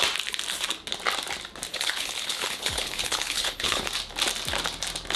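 Clear cellophane shrink-wrap being peeled and crumpled off a cardboard perfume box: a dense, continuous run of crinkling and crackling.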